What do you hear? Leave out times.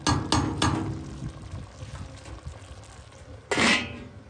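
A metal slotted spoon scraping and tapping against a metal pot of hot rice as butter is stirred in, with a low sizzle underneath.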